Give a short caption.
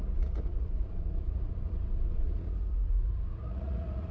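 Classic Hymer motorhome's engine running with tyre and road rumble, heard from inside the cab.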